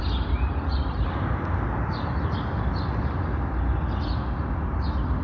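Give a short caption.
Small birds chirping over and over, short high chirps, over a steady low street rumble.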